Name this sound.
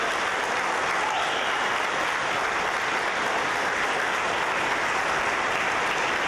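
applause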